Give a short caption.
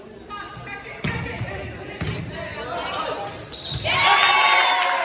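Volleyball being struck and bouncing in an echoing gymnasium, with sharp smacks from serves, passes and hits, and players' and spectators' voices calling out in bursts.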